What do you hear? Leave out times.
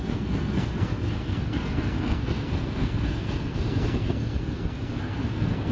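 Double-stack container train's well cars rolling past: a steady low rumble of steel wheels on rail, with repeated faint clicks.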